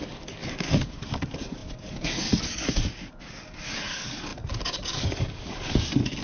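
Rummaging through boxes of stored belongings: uneven scraping and rustling, with a few knocks, the sharpest about a second in and near the end.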